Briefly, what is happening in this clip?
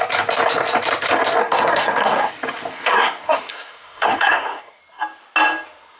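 Hand-tool work on metal parts at a workbench: long spells of scraping and rasping, with scattered clicks and knocks of parts and tools being handled in between.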